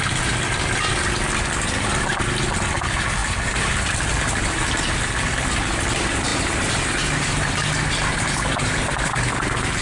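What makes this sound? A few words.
duck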